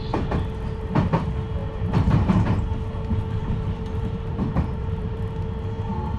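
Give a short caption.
Onboard running sound of a JR West 223 series 3000 subseries electric train with a Hitachi third-generation IGBT inverter.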